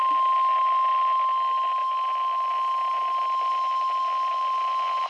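NOAA Weather Radio's 1050 Hz warning alarm tone, one steady high tone, coming through a Midland weather alert radio's speaker and cutting off shortly before the end, announcing a tornado warning. The radio's own pulsing alarm beeps stop right at the start.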